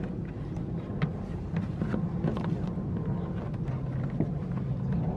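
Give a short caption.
Plastic fog light surround trim on a Ford Focus ST225 front bumper being handled and pushed back into place: irregular sharp plastic clicks and taps.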